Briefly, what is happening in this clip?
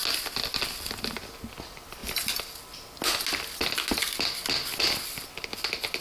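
Coarse Himalayan pink salt rattling and crackling as it is worked through a stainless steel funnel into a plastic bottle, in uneven clusters of small clicks.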